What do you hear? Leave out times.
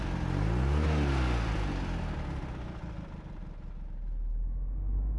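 1963 NSU Sport Prinz's small air-cooled two-cylinder engine being revved again and again, each blip rising and falling in pitch.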